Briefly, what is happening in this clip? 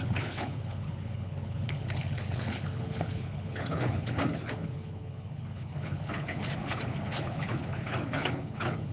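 Hitachi amphibious excavator's diesel engine running steadily under digging load, with a faint steady hydraulic whine over it and repeated knocks and clanks from the boom and bucket as it scoops mud from the canal.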